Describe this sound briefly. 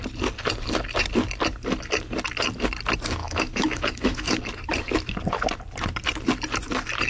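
Close-miked chewing of sauced boneless spicy fried chicken dipped in cream sauce: dense crunching with wet, sticky mouth sounds.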